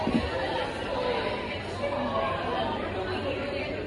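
Background chatter in a busy restaurant: many people talking at once, steady throughout.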